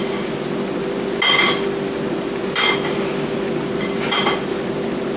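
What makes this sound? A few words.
mixing bowl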